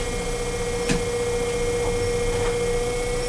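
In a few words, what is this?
potter's wheel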